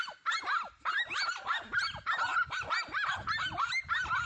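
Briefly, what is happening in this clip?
A pack of dogs barking nonstop at a monitor lizard they hold at bay: a rapid, overlapping stream of sharp, high-pitched yaps and barks.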